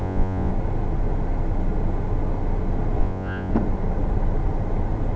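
Steady low rumble of a stationary car's engine and the surrounding street traffic as picked up by a dashcam. About three and a half seconds in there is a brief faint high tone and a single click.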